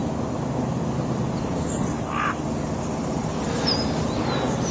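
Outdoor ambience of a film soundtrack: a steady low background noise, with a few short bird chirps in the last second or so.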